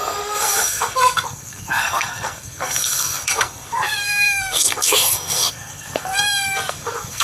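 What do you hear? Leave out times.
Balut eggshell being peeled and cracked by hand, with a metal spoon clicking against a metal tray and sauce bowl, and eating sounds.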